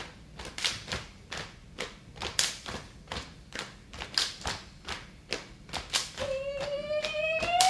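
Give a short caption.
Saman dancers' unison body percussion.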